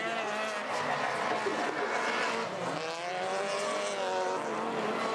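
Several race-car engines revving hard together, their pitches rising and falling as the cars accelerate and change gear.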